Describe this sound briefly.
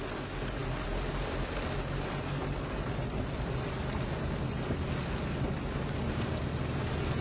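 Heavy rain falling on a moving car's roof and windshield, with tyres hissing on the wet road, heard inside the cabin.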